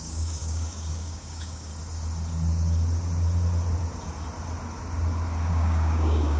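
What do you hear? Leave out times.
Cicadas singing in a steady high-pitched drone.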